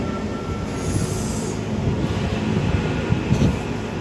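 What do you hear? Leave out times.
NS SGMm Sprinter electric multiple unit slowing to a stop at the platform, its running noise dying away.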